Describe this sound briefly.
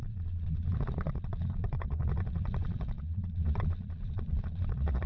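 Vehicle driving fast on a rough dirt road, heard from inside the cabin: a steady low road-and-engine rumble with frequent knocks and rattles from gravel and bumps.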